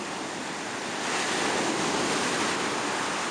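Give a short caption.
Surf of the Mediterranean in a storm: a steady wash of waves.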